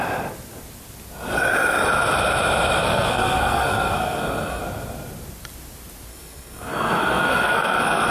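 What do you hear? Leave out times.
A recorded track of breathy, hissing swells with a steady whistling tone on top.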